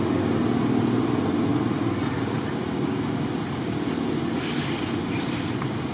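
Steady low rumble of background noise, with a few short clicks near the end.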